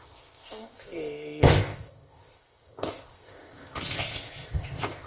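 Water poured from a jug into a countertop blender jar of blended peppers, splashing steadily through the second half. Two sharp knocks come earlier, the first the loudest sound.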